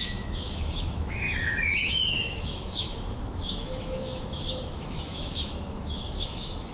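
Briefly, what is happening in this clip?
Birds singing and chirping.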